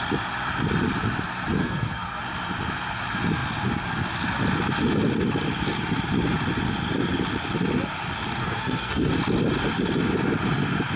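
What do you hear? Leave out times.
Kubota M6040SU tractor's four-cylinder diesel engine running steadily while pulling a cultivator through the field, with wind buffeting the microphone in irregular gusts.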